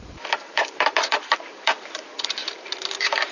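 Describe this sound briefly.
Machined aluminium parts being handled and screwed together on a wooden workbench: scattered clicks, light metal knocks and scrapes. There are stretches of rapid clicking while a hand screwdriver turns screws.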